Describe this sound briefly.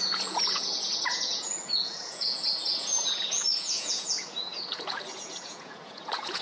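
Mallard ducklings peeping in quick runs of high-pitched calls, with small splashes and drips as the ducklings dive and surface.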